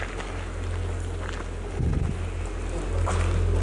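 Footsteps on concrete and grit, with a steady low rumble underneath and one low thump just past the middle.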